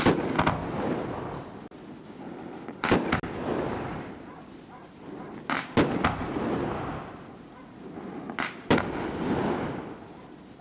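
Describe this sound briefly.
Aerial fireworks going off.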